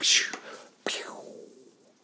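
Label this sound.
whisper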